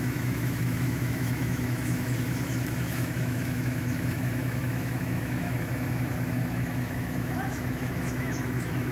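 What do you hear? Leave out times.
A steady, unchanging low mechanical hum.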